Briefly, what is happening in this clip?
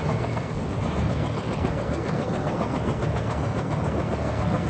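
Bell 205 A1++ "Huey" helicopter running on the ground, its two-bladed main rotor turning: a steady, rapid blade beat over the turbine engine's noise.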